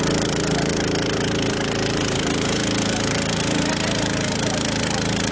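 Sonali 170FD single-cylinder four-stroke petrol long-tail boat engine (7.5 hp, 208 cc) running steadily at a constant speed while propelling the boat.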